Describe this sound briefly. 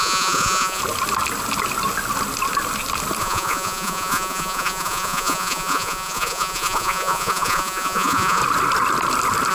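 Scuba diver breathing through a regulator underwater.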